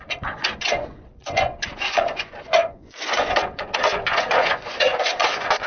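Irregular knocks and clicks of feet and hands on an aluminium ladder while climbing down it, with a few short pitched sounds mixed in.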